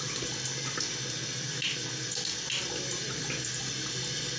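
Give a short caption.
Tap water running steadily into a sink.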